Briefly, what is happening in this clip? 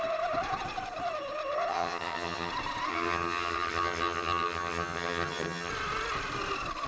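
Axial Yeti XL RC truck's electric motor and drivetrain whining as it drives over grass, the pitch rising and falling with the throttle, with rumble and knocks from the suspension over the bumpy ground.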